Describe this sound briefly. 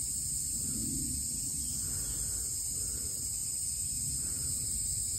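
Steady, high-pitched drone of a summer insect chorus.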